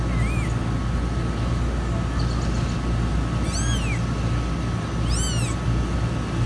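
Newborn kittens mewing: three thin, high-pitched mews that each rise then fall, a faint one just under half a second in and two louder ones about three and a half and five and a half seconds in, over a steady low hum.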